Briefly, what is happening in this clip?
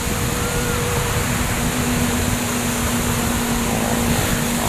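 Steady rushing of a river in flood, muddy water pouring past in a broad churning current, with wind buffeting the microphone. A faint steady hum lies under it.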